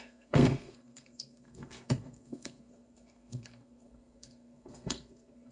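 A rustle and a sharp knock as the RC buggy is handled and set down. After that come scattered light clicks and scratches of a metal pick digging packed dirt out of the chassis screw heads, over a faint steady hum.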